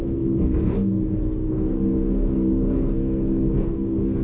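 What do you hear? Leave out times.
150 hp Evinrude E-Tec two-stroke outboard running hard at a steady speed, a loud even drone.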